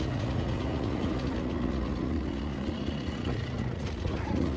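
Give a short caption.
The two-stroke engine of a 1995 KTM 300 dirt bike running as it is ridden slowly along a rough forest trail, the revs rising and falling with the throttle.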